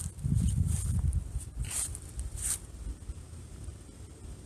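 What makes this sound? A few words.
footsteps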